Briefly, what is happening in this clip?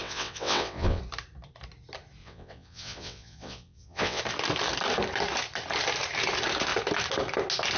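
Plastic and cardboard toy packaging crinkling and rustling in uneven spells as it is handled and cut open with scissors, with short quiet gaps between.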